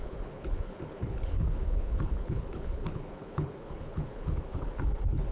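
Typing on a computer keyboard: a run of irregular keystroke clicks entering a short phrase.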